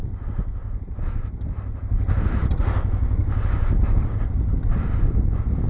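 Motorcycle running along a gravel track, with the engine rumbling under wind rushing over the microphone; the level drops for a couple of seconds near the start, then picks up again.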